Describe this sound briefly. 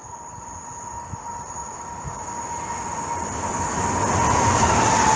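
Newag Impuls 31WE electric multiple unit approaching and passing on the line.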